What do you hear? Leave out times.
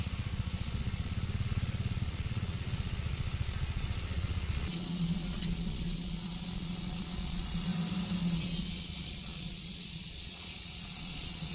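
Steady high hiss over a low rumble of outdoor background noise.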